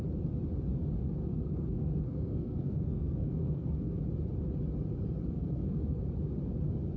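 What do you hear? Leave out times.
Jet airliner cabin noise in flight: a steady low rumble of engines and airflow heard from inside the cabin.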